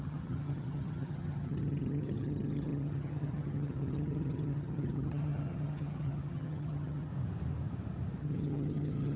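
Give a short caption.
City road traffic.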